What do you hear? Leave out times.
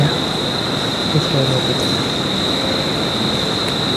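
Insects shrilling steadily at one high pitch, cricket-like and unbroken, over a background hiss.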